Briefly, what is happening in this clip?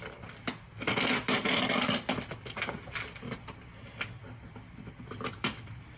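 Packing tape being picked at and peeled off a cardboard box with a pen, with cardboard flaps scraping.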